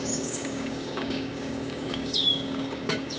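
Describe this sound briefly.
Small birds chirping with short high calls over a steady low hum.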